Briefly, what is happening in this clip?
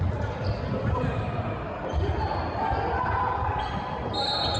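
Basketballs bouncing on a hardwood gym floor, with irregular dull thumps that echo in the hall, over a background of voices chatting.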